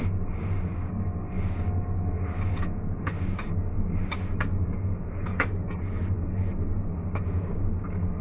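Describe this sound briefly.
A person slurping Shin Ramyun instant noodles with chopsticks: a string of short, sharp slurps and breaths between mouthfuls, over a steady low hum.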